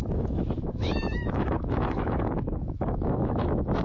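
Domestic cat meowing once, a short call that rises in pitch about a second in, over a loud, steady low rumble.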